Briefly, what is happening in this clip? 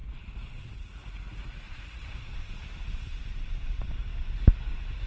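Wind and road noise on an action camera mounted outside a vehicle driving over snow-covered ground: a steady rushing hiss over a low rumble.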